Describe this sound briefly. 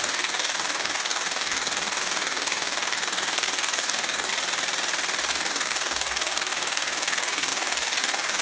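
48-spindle tubular cord braiding machine running at speed: a steady, dense, high-pitched clatter of its bobbin carriers, gears and chain drive, unbroken throughout.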